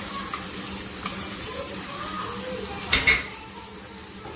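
Chicken karahi sizzling in oil in a nonstick frying pan as it is stirred with a wooden spatula, with two quick sharp clatters a little over two and a half seconds in.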